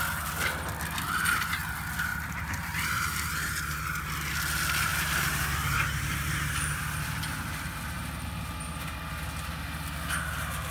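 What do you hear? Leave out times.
FAE forestry mulcher on a Fendt 936 tractor shredding brush: a steady high rotor whine over the low drone of the tractor's engine.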